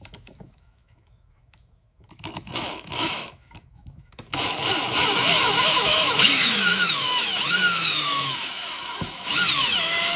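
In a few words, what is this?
drill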